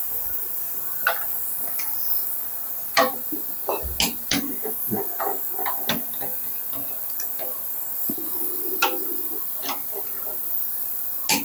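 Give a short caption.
Click-type torque wrench working the cylinder-head bolts of a Ford 302 V8, each sharp click the wrench breaking over as a bolt reaches its 50 ft-lb setting.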